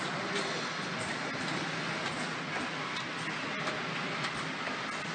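Automatic bottle filling and capping line running with a steady mechanical noise. Glass bottles queued on the conveyor give irregular light clinks as they bump against each other.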